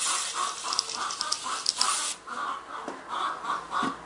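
Water pouring from a watering can onto sawdust in a metal wheelbarrow, stopping a little over two seconds in. A rapid, even chattering, about four a second, runs underneath throughout.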